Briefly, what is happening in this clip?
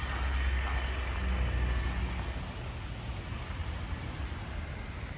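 City street ambience.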